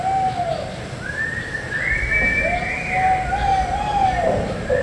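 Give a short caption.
Spectators whooping and hollering.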